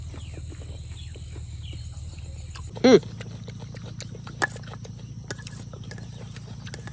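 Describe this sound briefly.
Eating sounds: a metal spoon clicking against a steel plate a few times over a steady low rumble.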